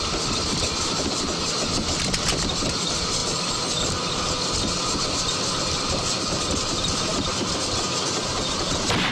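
Steady rumble and rattle of a moving train, heard from inside the car.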